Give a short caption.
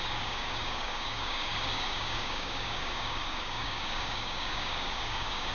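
Robinson R22 helicopter in steady cruise flight, heard from inside the cabin: constant piston-engine and rotor noise with an even low beat.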